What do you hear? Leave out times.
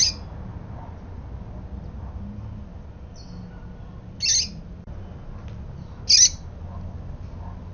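Female double-collared seedeater (coleiro) calling.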